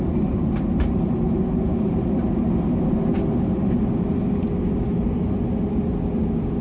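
Cabin noise of an Airbus A321-212 taxiing, heard from a window seat over the wing: a steady low rumble from its CFM56 turbofans and the rolling airframe, with a faint hum and a couple of faint clicks.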